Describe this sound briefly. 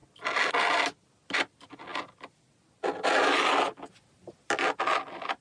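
Glass mason jars being set down and slid into place on a tabletop: a series of short knocks and scrapes.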